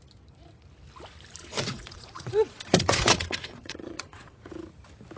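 Large catfish splashing and thrashing in a rope landing net as it is hauled up out of the water, with water pouring off and knocks as the net comes onto the wooden dock. The splashing and knocks come in a burst about two to three seconds in, loudest near the middle.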